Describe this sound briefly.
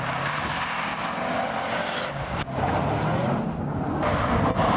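2015 Subaru WRX STI's turbocharged flat-four revving hard, its note rising and falling again and again as the car is powerslid, with tyres skidding on loose gravel. Some passages are heard from the roadside and some from inside the cabin.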